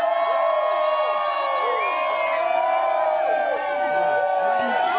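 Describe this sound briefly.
A crowd cheering, with many voices shouting and calling out at once.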